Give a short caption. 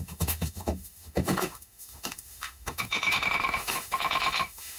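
Front brake caliper of a Renault Trafic being worked off its carrier and disc by hand: scattered metal clicks and knocks.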